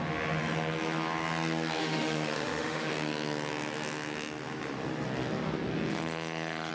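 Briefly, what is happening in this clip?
Racing motorcycle engines at high revs, their pitch climbing and dropping again and again as the bikes accelerate, shift and pass.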